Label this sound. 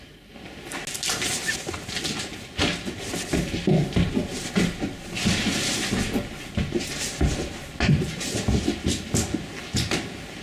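footsteps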